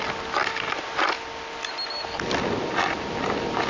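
Shotguns firing a quick string of about six shots in four seconds, each a short, sharp report, as a line of guns shoots at driven partridges.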